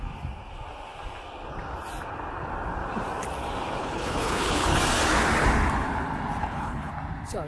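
A car passing by on the road: a rushing noise that swells to its loudest a little after the middle, then fades.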